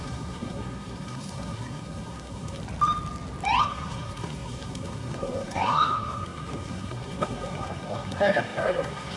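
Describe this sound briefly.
People shouting in the open street over a steady noisy background.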